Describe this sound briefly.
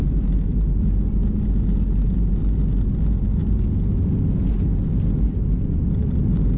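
Cabin noise of a FlyDubai Boeing 737 on its takeoff roll, heard from inside: a loud, steady low rumble of the jet engines at takeoff thrust and the wheels running on the runway.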